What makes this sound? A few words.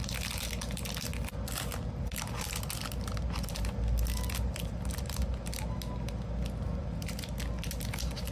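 plastic bag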